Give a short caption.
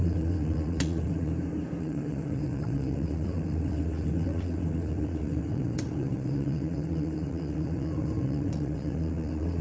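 A steady low mechanical hum with crickets chirping faintly in rapid pulses, broken by about five sharp clicks.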